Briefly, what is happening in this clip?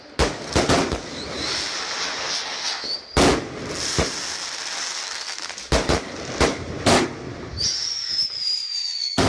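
Fireworks going off overhead.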